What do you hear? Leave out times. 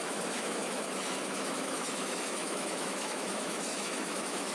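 Multi-head computerized embroidery machine running, a loud, fast, steady mechanical clatter of its many needle heads stitching.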